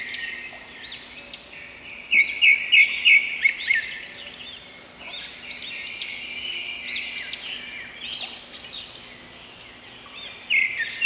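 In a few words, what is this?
bird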